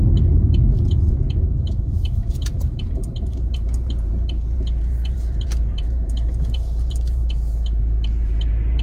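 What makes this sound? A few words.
turn signal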